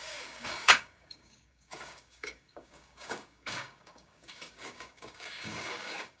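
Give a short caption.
Pleated window blinds being slid by hand: short rubbing, sliding rushes as the pleated fabric and its bar move along the guide cords.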